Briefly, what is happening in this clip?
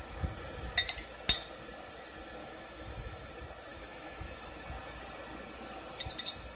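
Steel stock clinking against a steel anvil.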